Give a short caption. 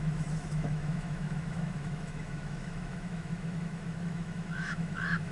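Vehicle engine idling with a steady low hum, heard from inside the stationary vehicle.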